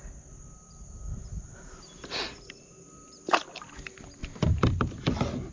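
Scattered knocks and clatter of a paddle and fishing rod being handled against a plastic kayak, with a louder cluster of bumps about four and a half seconds in.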